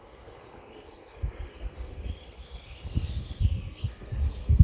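Birds chirping and singing in many short calls. Irregular low rumbling on the microphone begins about a second in and grows stronger near the end.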